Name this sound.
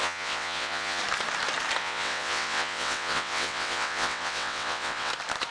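audience applause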